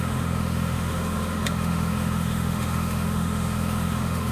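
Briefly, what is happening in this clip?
Outboard boat motor idling steadily.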